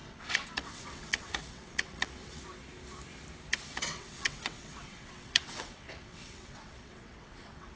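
Control-panel buttons on an HP Laser MFP printer clicking as they are pressed one at a time to scroll through the setup menu, about a dozen short irregular clicks over a steady low hum.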